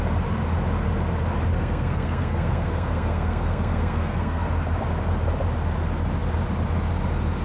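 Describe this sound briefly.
BNSF diesel-electric road-switcher locomotive idling, a steady low engine drone with no change in speed.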